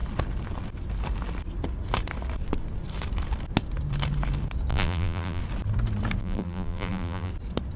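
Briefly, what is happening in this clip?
Soft reformed gym chalk crunching and crumbling as it is squeezed and broken apart in the hands.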